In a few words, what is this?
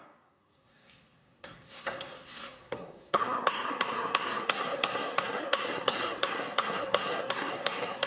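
hammer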